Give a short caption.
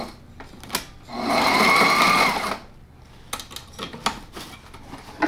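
Electric sewing machine stitching a seam through heavy cushion boxing fabric in starts and stops.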